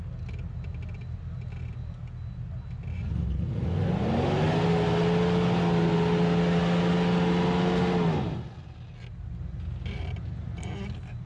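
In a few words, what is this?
SUV engine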